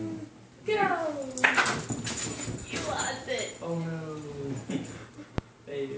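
A puppy whining with a high, falling cry about a second in as it goes after a toy dangled on a fishing line, among people's voices.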